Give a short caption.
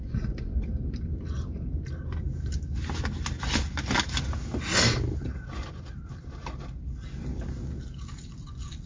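A person chewing and biting into a McDonald's crispy chicken sandwich, with wet mouth sounds and crunching bites.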